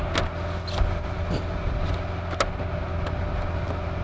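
A car engine idling steadily with a low hum, with a few light taps as a paper L-plate is pressed onto the car's bonnet.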